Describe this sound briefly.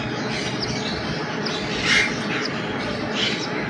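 Hatching parrot chick calling from its opened shell: many faint short peeps.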